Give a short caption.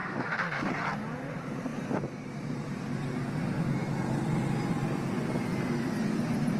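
GT race cars' engines running on a circuit, with engine notes rising and falling as cars pass.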